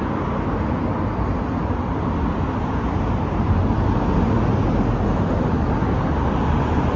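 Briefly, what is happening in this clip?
City street traffic.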